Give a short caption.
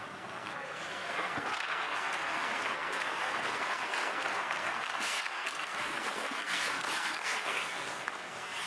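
Hockey skate blades scraping and carving across the ice, the hiss swelling and fading as the skater strides and turns, with a few faint clicks.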